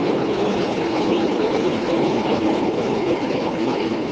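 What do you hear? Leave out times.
Kinki Sharyo SP1900 electric train accelerating away.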